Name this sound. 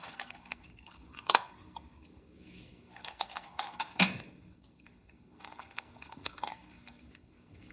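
dog chewing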